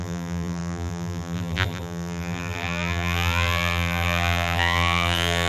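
Small RC helicopter's coreless electric motors spinning up the rotors, a whine rising in pitch and getting louder from about halfway through. A single sharp click a little before the spin-up starts.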